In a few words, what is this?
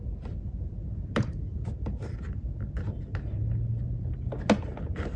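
car trim panel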